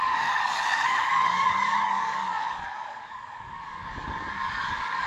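Mercedes W211 E270 CDI's tyres squealing in a continuous drift. The squeal fades about three seconds in, then builds again as the car swings round.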